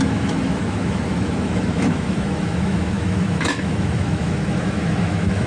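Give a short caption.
Steady low machine hum of a lathe workshop.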